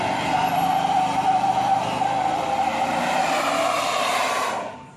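Chevrolet Silverado pickup driving past close by with its tires squealing in a loud, steady screech and its engine working hard; the sound cuts off suddenly near the end.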